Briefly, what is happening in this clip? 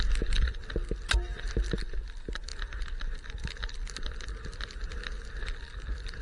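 A skier's run through deep powder: wind rushing and buffeting over the camera microphone, with frequent sharp clicks and knocks from skis, gear and brushed branches.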